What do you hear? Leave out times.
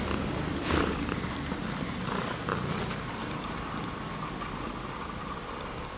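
Domestic cat purring steadily close to the microphone, with scattered sharp clicks and knocks over it.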